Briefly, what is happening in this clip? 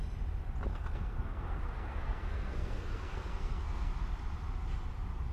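Freight train of covered hopper cars rolling across a railway bridge, a steady low rumble. A car passes on the road below.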